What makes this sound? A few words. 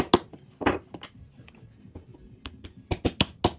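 wooden toy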